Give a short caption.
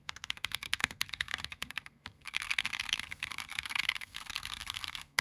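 Fast, continuous touch-typing on a KBDFans Tofu60 2.0 60% mechanical keyboard built in top-mount configuration.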